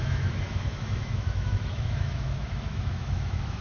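A steady low rumble of background noise runs underneath, with no speech.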